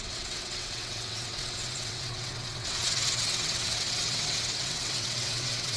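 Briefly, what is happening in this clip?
Sectional garage door being raised by its electric opener: a steady motor hum with the rollers rattling along the steel track.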